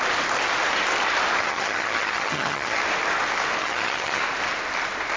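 Audience applauding steadily, easing off near the end.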